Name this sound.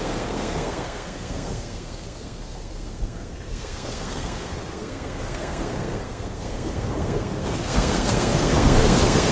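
ocean waves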